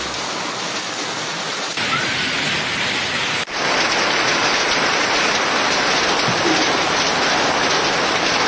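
Marble-sized hail mixed with rain pelting down onto a road and roofs, a dense steady hiss that steps louder about two seconds in and again just under four seconds in. Near the end it gives way to a brief engine hum.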